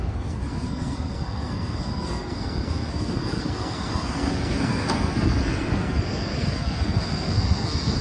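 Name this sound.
vehicle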